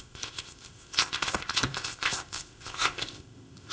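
Tarot cards being shuffled and handled: a rapid run of short, papery clicks and rustles from about a second in, lasting about two seconds.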